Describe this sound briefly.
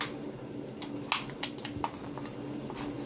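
Tweezers clicking and tapping against a glass jar as plant roots are pushed through its narrow neck: scattered, irregular sharp ticks over a steady low hum.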